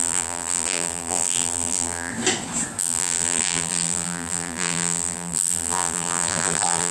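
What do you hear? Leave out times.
Scissors snipping a paper cutout.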